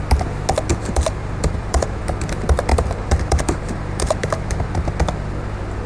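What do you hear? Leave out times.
Typing on a computer keyboard.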